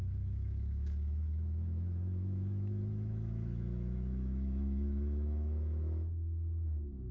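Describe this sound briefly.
Honda Civic hatchback with Skunk2 Alpha Series headers accelerating through the gears, heard from inside the cabin.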